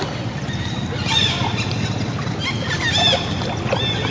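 Water sloshing and dripping as macaques swim in a pool and a mother with her baby on her back climbs out, with several short, high-pitched chirping calls over it.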